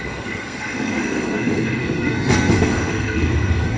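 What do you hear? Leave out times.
Double-stack intermodal well cars of a freight train rolling through a grade crossing.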